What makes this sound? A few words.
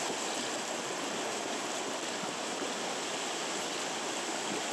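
river water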